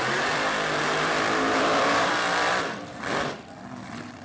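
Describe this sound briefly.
Front-engine dragster's engine revving hard during a burnout.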